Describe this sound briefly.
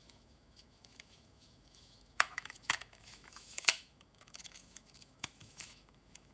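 Olympus Trip AF 51 compact 35mm film camera being loaded: scattered clicks and taps of the back door and the film being handled.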